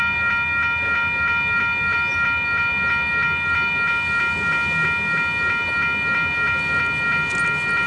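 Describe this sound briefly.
NSW 32 class 4-6-0 steam locomotive passing with a train of heritage carriages.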